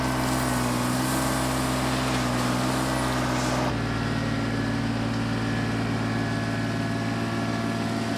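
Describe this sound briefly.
John Deere 755 compact tractor's diesel engine running steadily as its loader bucket pushes and scrapes river rock.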